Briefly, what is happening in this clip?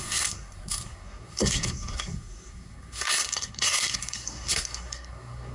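Plastic wrapping crinkling and Pokémon trading cards being handled as a deck is unwrapped: scattered short crinkles and clicks.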